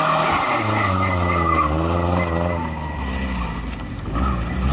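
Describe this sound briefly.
Nissan Silvia S15 drift car's engine revving up and down repeatedly while its rear tyres squeal in long stretches as it slides sideways in circles.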